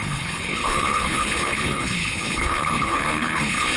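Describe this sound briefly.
Honda CRF250R's single-cylinder four-stroke engine revving hard as the motocross bike is raced over a dirt track, its pitch climbing and falling again and again through the gears.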